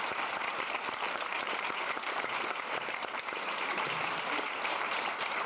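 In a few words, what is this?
applause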